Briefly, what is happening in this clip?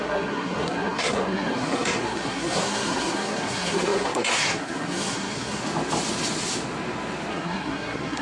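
Train running noise heard from inside a passenger coach.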